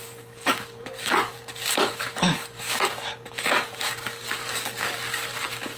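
Plastic packaging being torn and crumpled open by hand: crinkling broken by several sharp snaps, about five loud ones in the first four seconds and smaller ones after.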